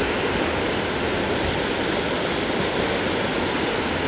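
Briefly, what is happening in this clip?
Shallow rocky river flowing in small rapids over and around boulders: a steady rush and babble of water.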